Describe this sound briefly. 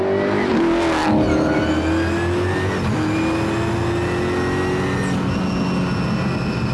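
The twin-turbocharged, supercharged Coyote V8 of the Vicious Mustang 2.0 accelerating hard.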